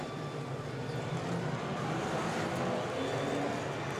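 Stock car racing engines running laps on a short oval track: a steady drone of several engines, with the pitch shifting a little late on as cars pass.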